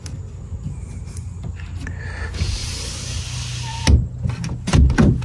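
A van's sliding side window pane being slid along its track, a short smooth scrape about halfway through, then three knocks as the pane and frame are bumped, the last two close together. A low steady hum runs beneath.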